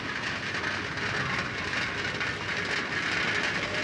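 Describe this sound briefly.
Heavy rain pouring down: a steady hiss full of many small close drop impacts.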